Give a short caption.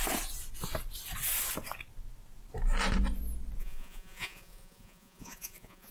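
Paper rustling and crinkling as a sheet of grid paper is folded and creased by hand into a paper airplane.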